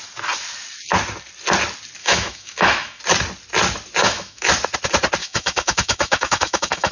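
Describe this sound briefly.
Electric blender puréeing tomatoes: a few short pulses.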